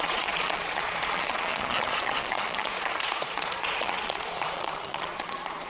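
Audience applauding: many people clapping together in a dense, steady patter that eases off slightly near the end.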